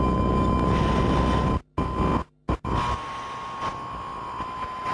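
A-10's 30mm GAU-8 cannon firing a burst of about two seconds on a strafing run, a dense low buzz that stops sharply, with a steady high-pitched tone on the cockpit audio. The audio then cuts out twice briefly and falls to a quieter hiss.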